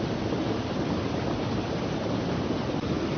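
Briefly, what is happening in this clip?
Rain-swollen, muddy stream rushing steadily down a small rocky cascade in flood.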